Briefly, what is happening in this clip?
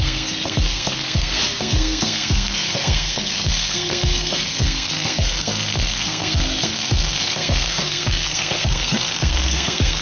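Cubes of extra-firm tofu sizzling steadily as they fry in hot oil in a nonstick pan, turned now and then with a fork. A background track with a steady beat runs underneath.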